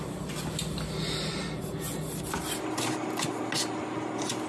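Knife cutting Roma tomatoes on a wooden cutting board: scattered light taps of the blade against the board, the sharpest about three and a half seconds in, over a faint low hum in the first half.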